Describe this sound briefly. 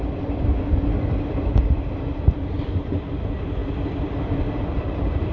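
Indian Railways ICF passenger coach running on the line: a steady rumble of wheels on rail with a low hum, broken by a few sharp clicks from the wheels.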